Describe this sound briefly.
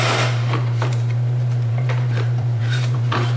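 Plastic radiator fan blade knocking and scraping against the engine-bay parts as it is lifted out by hand.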